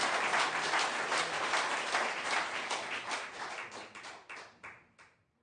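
Audience applauding, the clapping thinning out and dying away, then cut off about five seconds in.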